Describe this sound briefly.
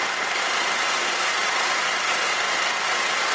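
Passenger train running, heard from aboard at an open window: a steady rush of wheel and rail noise.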